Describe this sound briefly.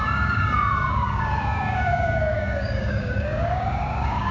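A siren wailing.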